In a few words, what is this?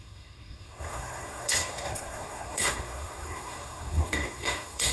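spoon and jar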